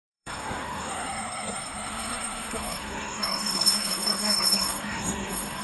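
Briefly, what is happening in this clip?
Road traffic, cars driving past with a steady street rumble.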